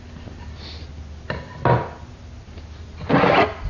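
Wooden boards being handled as one is pulled from a stack: a faint click, then a sharp wooden knock a little under two seconds in, and a brief scraping rub of wood sliding on wood near the end.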